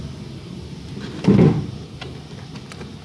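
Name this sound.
thump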